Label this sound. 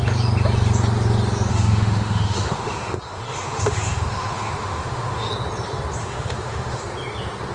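honeybee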